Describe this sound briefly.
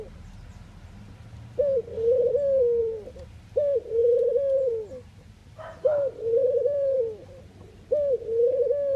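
Ringneck dove cooing.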